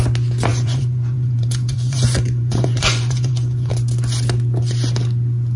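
Stiff paper flashcards being handled and flipped one after another: faint rustles and light snaps, the sharpest about three seconds in, over a steady low hum.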